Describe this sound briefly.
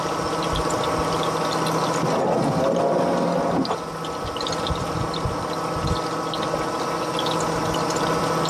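Steady motor hum with several fixed tones over a wash of water, with scattered small clicks.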